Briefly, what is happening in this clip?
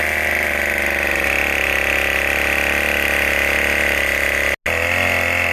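Two-stroke petrol chainsaw running steadily while ripping lengthwise through a palm log.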